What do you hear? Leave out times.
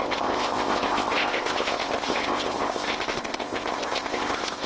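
Pork trotter broth boiling in an open wok, a steady bubbling crackle.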